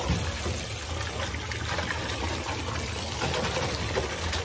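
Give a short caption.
Bath tap running hard into a filling bathtub, water splashing into foamy bubble-bath water.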